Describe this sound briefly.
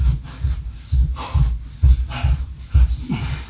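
Feet thudding on a carpeted floor in a quick, steady rhythm during mountain climbers, dull low thumps as the legs drive in and out in turn.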